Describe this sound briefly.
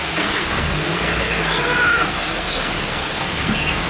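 Wild birds calling in forest: a scatter of short, arching whistled notes over a steady background hiss.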